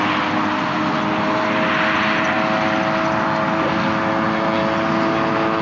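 Propeller-driven fixed-wing UAV flying overhead, its engine and propeller giving a steady drone with a constant pitch.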